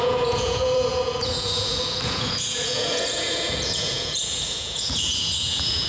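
Basketball game sounds in a sports hall: sneakers squeaking on the court floor over and over and the ball bouncing, with the hall's echo.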